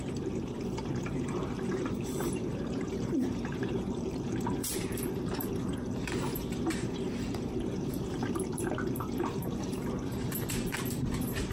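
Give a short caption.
Sips and small sloshes of kombucha in a glass bottle, drunk from the bottle and through a metal straw, with a few sharp clinks, over a steady low hum.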